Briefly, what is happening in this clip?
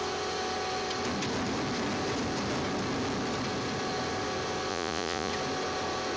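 Heavy machinery running steadily and loudly.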